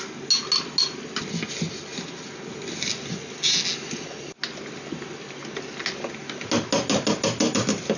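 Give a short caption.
Kitchen handling sounds: a metal spoon clinking against glass jars and a plastic blender cup, with two short bursts of pouring.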